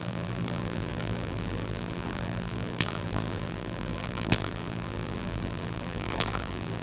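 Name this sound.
wire handling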